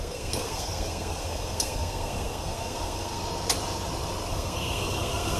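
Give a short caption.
Hero Hunk motorcycle's 150 cc single-cylinder engine running as the bike is ridden at low speed, heard from the rider's seat as a steady low rumble.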